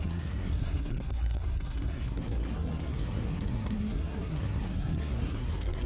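Heavy rain with traffic driving through it on a wet road: a loud, steady rush of rain and tyre spray over a deep rumble of engines and wind, with a faint engine hum about three seconds in.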